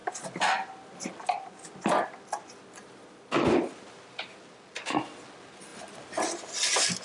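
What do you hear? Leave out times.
Screwdriver turning screws into the fan and aluminium case of a Bitmain Antminer, heard as scattered small metallic clicks and scrapes.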